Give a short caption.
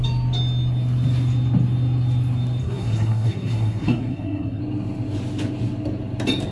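Hyundai LXVF passenger elevator car travelling with a steady low hum, which fades as the car slows to a stop.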